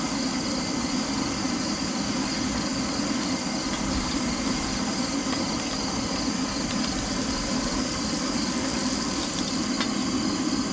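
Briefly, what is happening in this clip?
Crickets chirping steadily in a quiet stretch.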